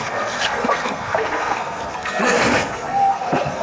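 Shallow creek water trickling and splashing over rocks. A brief louder sound comes about two seconds in.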